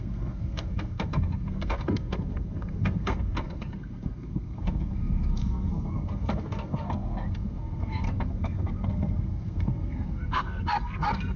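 Handheld phone microphone outdoors while walking: a steady low rumble, typical of wind on the mic, with scattered irregular clicks and scuffs of handling or footsteps. Brief voices come in near the end.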